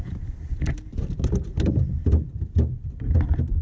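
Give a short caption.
Low, gusting rumble of wind and rubbing noise on the microphone, with scattered clicks and light knocks from handling.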